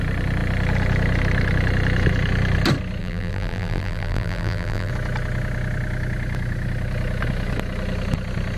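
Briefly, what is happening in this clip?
A John Deere 35D mini excavator's diesel engine idling steadily, with a few sharp clicks.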